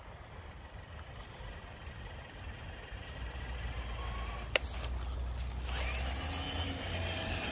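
Electric motor and gear whine of an RC crawler truck driving over a dirt trail toward the microphone, growing louder and coming through plainly from about five and a half seconds in. A single sharp click about four and a half seconds in.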